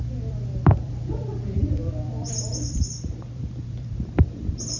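A cat digging and shifting about in a plastic litter box, with two sharp knocks, about a second in and near the end, over a steady low hum. Short, high-pitched chirping trills come twice.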